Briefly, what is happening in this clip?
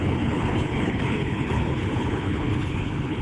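KTM ballast train hauled by a Class 24 diesel locomotive approaching and passing.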